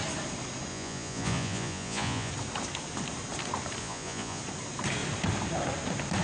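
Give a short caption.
Volleyballs being played and bouncing on a hardwood gym floor: about a dozen sharp smacks at irregular intervals, each ringing on in the echoing hall.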